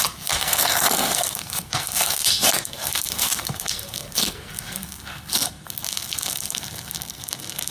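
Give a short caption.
Crunchy slime packed with tiny foam beads being stretched, folded and squished by hand, giving dense irregular crackling, popping and crinkly tearing sounds in spells with short pauses.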